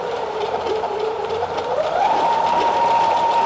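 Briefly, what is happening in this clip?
Electric domestic sewing machine running an overlock zigzag stitch with an overlock foot, its motor whine steady.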